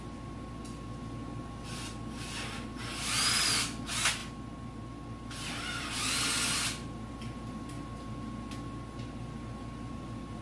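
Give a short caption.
Power drill with a 3/8-inch bit boring holes in a Bauer electric pressure washer for nozzle-holder grommets.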